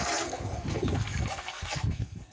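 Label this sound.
water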